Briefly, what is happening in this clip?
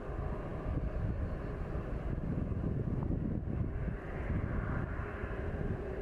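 Twin-engine widebody jet airliner at takeoff power, rolling down the runway and lifting off: a steady jet rumble with a constant whine running through it.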